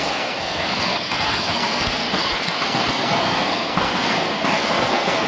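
An elevated traca, a long string of firecrackers hung above the street, going off in a continuous loud rattle of rapid bangs as the fire runs along the line.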